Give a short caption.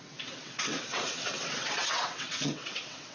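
A crying woman's quiet sniffles and shaky breaths.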